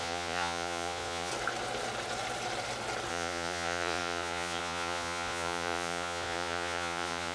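Coconut and raw-mango curry sizzling and bubbling softly in a saucepan on an electric coil burner: a steady, even hiss with a few faint ticks as raw anchovies go into the pan. A low steady hum runs underneath.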